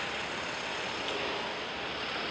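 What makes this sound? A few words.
traffic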